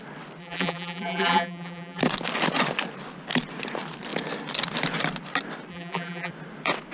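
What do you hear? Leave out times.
Ice tool picks and crampon front points striking waterfall ice during a lead climb.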